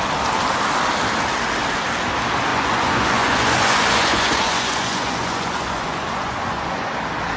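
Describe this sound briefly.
Road traffic passing on a wet road.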